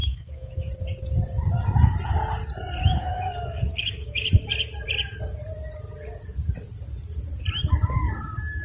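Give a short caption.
Roosters crowing in the distance several times over a steady, high-pitched insect drone.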